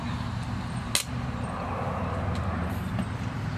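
Steady low rumble of distant road traffic, with one sharp click about a second in.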